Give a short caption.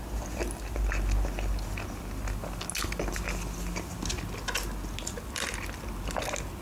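Close-miked eating of a KFC Boxmaster tortilla wrap.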